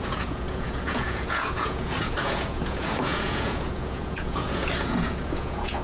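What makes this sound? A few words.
clicks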